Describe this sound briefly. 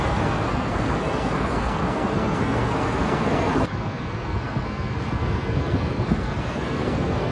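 Steady road-traffic noise from cars and buses on the busy roads and flyovers below.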